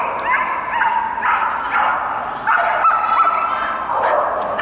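Small dog barking repeatedly in high yapping barks, about two a second, while running an agility course.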